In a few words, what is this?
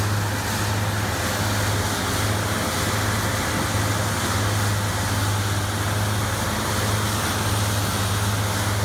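combine harvester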